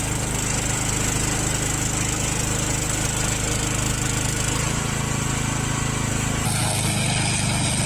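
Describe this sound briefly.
Tracked remote-control slope mower's engine running steadily while it cuts through tall grass and reeds. The sound changes abruptly a few times between clips.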